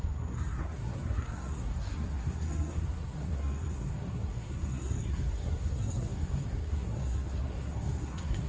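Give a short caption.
Steady low outdoor background rumble, with faint short chirps and a faint, evenly repeated high tone above it.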